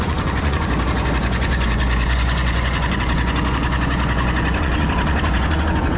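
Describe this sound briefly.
Diesel engine of a 1956 Caterpillar D6 9U crawler dozer running steadily and loud as the dozer crawls and pushes through brush.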